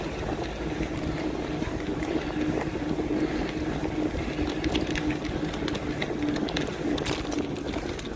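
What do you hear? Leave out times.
Bicycle riding on pavement, picked up by a helmet-mounted camera.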